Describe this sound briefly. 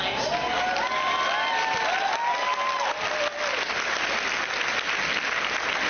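Crowd applauding and cheering.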